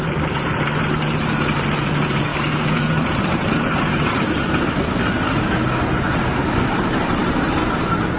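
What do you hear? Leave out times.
Steady diesel-engine sound with a deep, even hum that briefly shifts pitch several times, as when revving, over a fainter whine from the Huina 1550 RC excavator's electric motors as its arm and grapple move.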